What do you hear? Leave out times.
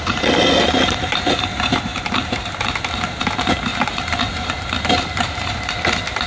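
Coal-fired Stuart James Coombes model steam engine running, a quick, even mechanical clatter, with a few louder bursts along the way.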